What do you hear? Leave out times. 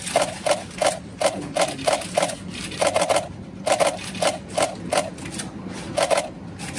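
A camera shutter firing in rapid bursts of continuous shooting.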